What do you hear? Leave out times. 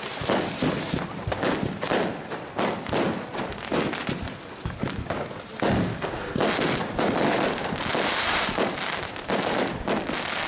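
Many fireworks going off at once, rockets and aerial shell bursts, in a dense, unbroken run of bangs and crackling.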